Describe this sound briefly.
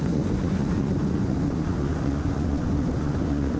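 Motorcycle engine running steadily at cruising speed, its tone drifting slightly through the bends, with wind rushing over the microphone.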